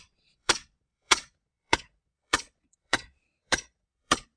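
A hammer driving a wooden stake into the ground: eight sharp, even blows about 0.6 seconds apart.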